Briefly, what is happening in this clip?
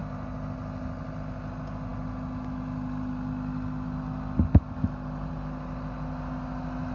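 GEHL V330 skid steer's diesel engine running at a steady speed.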